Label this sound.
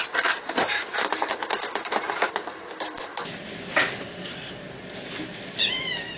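kitchen knife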